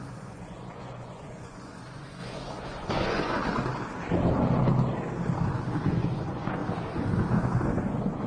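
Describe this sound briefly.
Thunderstorm recording with a steady hiss of rain.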